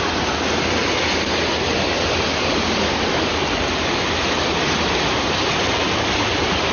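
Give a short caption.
Swollen, fast-flowing brown river rushing steadily beneath a bridge, its churning water making an even, unbroken rush.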